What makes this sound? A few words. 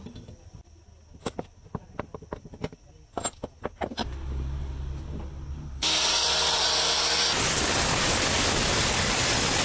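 angle grinder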